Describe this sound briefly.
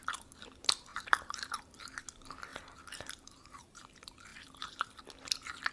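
Close-miked chewing and biting: crisp crunches and wet mouth clicks, again and again, as a shoe-shaped treat is eaten right at the microphone.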